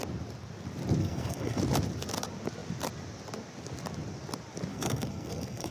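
Wind buffeting a phone taped to a kite. Irregular sharp knocks and rattles run over a steady wind rush on the microphone, the loudest about one and a half seconds in.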